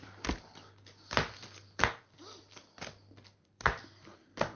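Trading card booster packs being dealt out by hand into two piles, each pack set down with a sharp tap, about five taps at uneven intervals.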